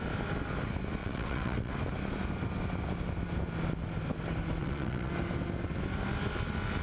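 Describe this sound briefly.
Motorcycle engine heard from on board while riding, its note rising and falling with the throttle through the bends over a steady rush of wind and road noise.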